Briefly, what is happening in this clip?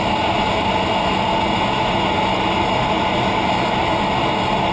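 Hot air gun blowing steadily as it shrinks heat-shrink tubing over soldered connector joints.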